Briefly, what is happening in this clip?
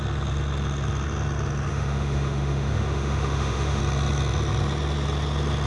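Kubota M6040SU tractor's diesel engine running steadily under load while working a muddy paddy.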